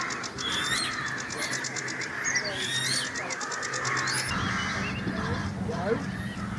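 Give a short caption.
Wild birds calling together around a wetland pond: many short chirps and glides, a fast rattling trill and some harsher calls.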